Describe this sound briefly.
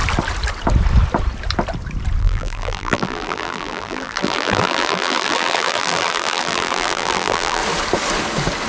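Shallow seawater lapping and gurgling around shore rocks.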